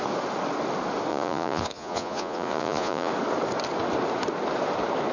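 Mountain river rushing over rocks: a steady wash of water. About one and a half seconds in there is a short knock, followed by a few faint ticks.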